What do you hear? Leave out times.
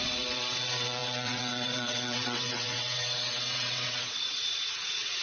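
DeWalt angle grinder running and cutting into a plastic vehicle bumper, with a steady high whine.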